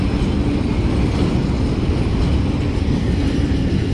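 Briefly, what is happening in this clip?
Freight train of loaded phosphate hopper wagons rolling past close by behind a Hitachi E-1100-series electric locomotive: a steady, loud rumble of steel wheels on the rails with clicking over the rail joints.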